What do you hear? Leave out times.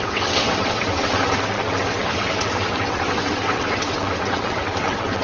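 Thin fish curry (hilsa jhol) bubbling at a simmer in a metal pot on a gas stove, over a steady low hum.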